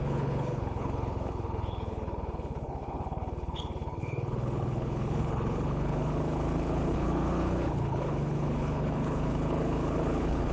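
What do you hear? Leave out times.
Royal Enfield Classic 500's air-cooled single-cylinder engine running as the motorcycle rides downhill, its note dropping and rising several times as the rider eases off and opens the throttle.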